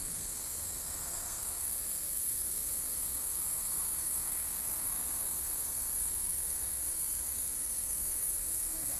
Yangjin Highway, 陽明山國家公園 - In the gazebo next to the road
National park entrance, In the gazebo next to the road, Insects sounds, Traffic Sound
Sony PCM D50+ Soundman OKM II
New Taipei City, Taiwan